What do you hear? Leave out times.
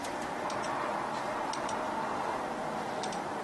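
Computer mouse clicking.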